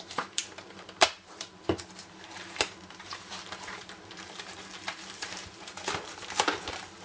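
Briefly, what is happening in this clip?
Cardboard and plastic packaging being opened by hand with a pocket knife.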